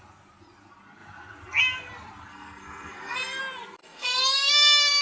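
Domestic cats meowing: two short meows, each falling away at the end, then a different cat gives one long, steady meow near the end.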